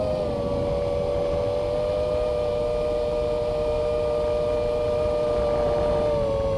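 FPV quadcopter's electric motors and propellers whining steadily, heard through the onboard camera's microphone, the pitch dipping slightly about half a second in and again near the end, over a wide rushing hiss.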